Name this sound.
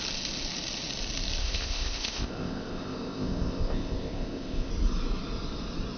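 frying food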